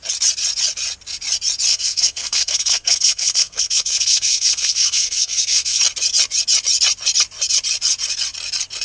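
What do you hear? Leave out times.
A knife blade scraped in quick strokes along a thin painted strip, rasping off old paint.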